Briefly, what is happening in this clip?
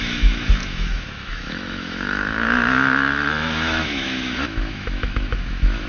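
Engine of a KTM 250 SX-F four-stroke, single-cylinder motocross bike, heard on board while racing. It revs up and falls back again and again as the rider works the throttle and gears, with several sharp knocks from the bike hitting bumps.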